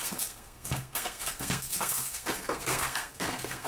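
Trading-card pack wrappers crinkling and tearing in irregular bursts as hockey packs are opened, with cards being handled.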